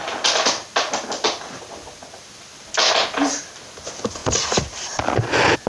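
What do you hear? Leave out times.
Wooden Jenga blocks tossed onto a laminate wood floor, landing and sliding with clattering knocks and short scrapes.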